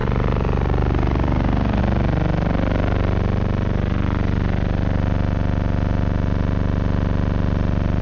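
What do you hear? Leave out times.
Steady aircraft engine drone with sweeping changes in pitch as it passes.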